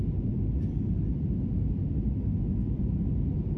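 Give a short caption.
Airbus A320neo cabin noise in flight: a loud, steady low rumble of engines and rushing air heard from inside the cabin, with a faint steady whine on top.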